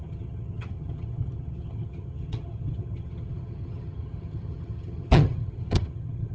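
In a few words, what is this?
car door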